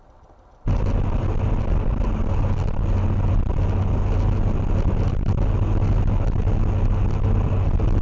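Loud, steady rumble of a car driving on a highway, engine and road noise picked up by a dashcam inside the cabin. It cuts in abruptly about half a second in.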